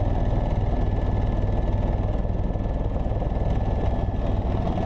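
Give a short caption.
Helicopter in flight: a steady, heavy rotor and engine drone with a thin, steady whine above it.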